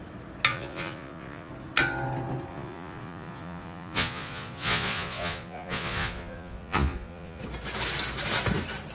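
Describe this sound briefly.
Metal kitchen utensils, tongs and a metal strainer, clinking and scraping against a cooking pot in an irregular clatter of sharp knocks and short scrapes.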